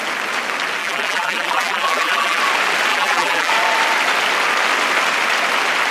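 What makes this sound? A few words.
audience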